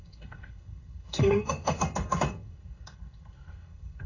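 A plastic spoon scooping chili paste out of a glass jar: a quick run of clicks and taps against the glass about one and a half seconds in, with fainter scrapes and ticks around it.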